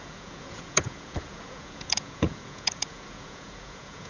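A handful of scattered single clicks and light knocks from a computer keyboard and mouse, some sharp and some with a dull low thump, a few of them in quick pairs.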